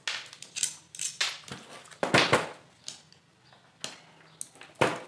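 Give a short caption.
Metal tools and the parts of a fan motor being handled during disassembly: scattered clicks, clinks and knocks.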